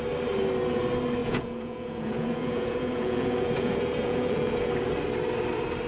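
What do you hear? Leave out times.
Skid steer engine and hydraulics running while driving a power rake attachment over dirt, heard from inside the cab: a steady hum with a whine that wavers up and down. A few light ticks come in the later part.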